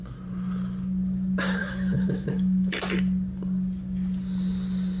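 Two short cough-like bursts from a person, about one and a half and three seconds in, with a couple of small clicks between them, over a steady low hum.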